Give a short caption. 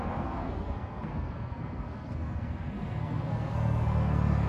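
Road traffic on a multi-lane city street: a steady wash of engine and tyre noise, with cars passing one after another.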